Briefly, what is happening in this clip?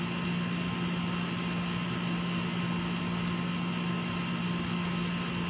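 Steady machine hum with a low drone and a few fainter whining tones above it, unchanging throughout.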